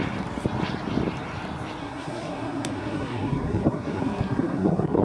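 Jet aircraft flying overhead: a steady, noisy engine sound with a faint whine in it. It eases slightly in the middle and grows again near the end of the pass.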